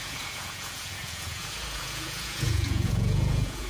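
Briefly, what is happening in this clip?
Motorcycle riding along a wet lane, with steady engine and road noise.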